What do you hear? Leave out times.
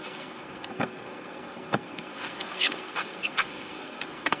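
A string of small clicks, knocks and scuffs from a person shifting on the leather rear seat and opening the rear door of a 2019 Kia K900 to climb out.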